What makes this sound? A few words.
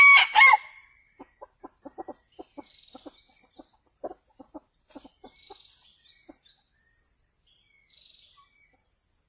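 rooster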